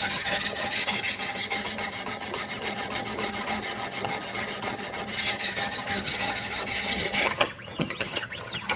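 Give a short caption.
Diamond sharpening stones of a Wicked Edge guided sharpener rasping along a knife edge at 800 grit.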